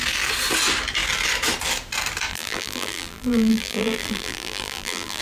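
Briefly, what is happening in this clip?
Patterned paper being handled on a craft desk: soft, irregular rustles, scrapes and light taps as the sheet is slid and set down.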